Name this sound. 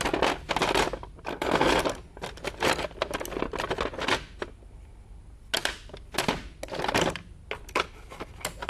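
screwdrivers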